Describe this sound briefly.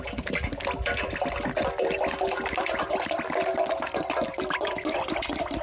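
Starter oil pouring from a plastic bottle into the metal oil tank of a submersible pump starter, splashing and gurgling steadily as the tank is refilled.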